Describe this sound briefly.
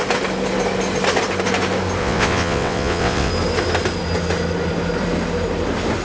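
GO Transit bilevel commuter train passing close by: a steady rush of wheels on rail with regular clicks over rail joints and a sustained ringing tone.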